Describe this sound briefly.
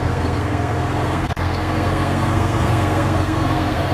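Golf cart driving along, its motor running with a steady low hum.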